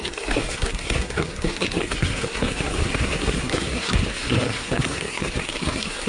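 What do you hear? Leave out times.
Mountain bike descending a rough trail: tyres running over dirt and loose stones, with many sharp clicks and rattles from the bike over bumps and a low rumble of wind on the microphone.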